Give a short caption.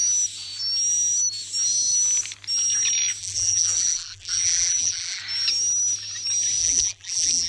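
Swiftlet roosting-lure call track ('suara inap', played in swiftlet houses to get the birds to stay the night).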